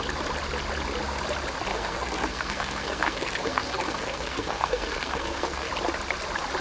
Sansia River, New Taipei City - Standing streams
The sound of water, Stream, Cicadas cry, Traffic Sound
Zoom H4n +Rode NT4
8 July 2012, 09:01